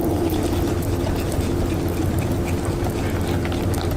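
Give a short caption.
Wire balloon whisk mixing thick chocolate cake batter in a glass bowl.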